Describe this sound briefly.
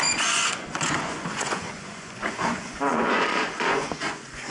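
A hotel room door being unlocked and opened: an irregular run of clicks, knocks and rattles from the lock and door.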